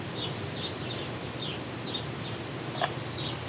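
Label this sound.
bird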